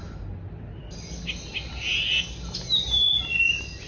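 A person sipping and slurping a drink from a mug: airy sucking hiss with a falling, whistle-like squeak near the end.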